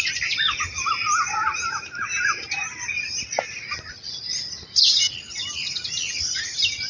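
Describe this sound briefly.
Small birds chirping continuously, several calls overlapping.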